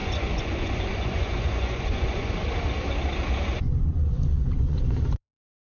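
Diesel engine of a touring coach idling steadily, with voices in the background; the low rumble grows stronger about three and a half seconds in, then the sound cuts off abruptly.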